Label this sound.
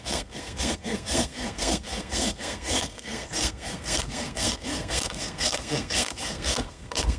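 hand saw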